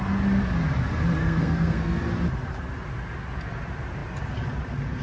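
Car driving, with a low hum of engine and road noise, followed by the steady noise of street traffic outdoors.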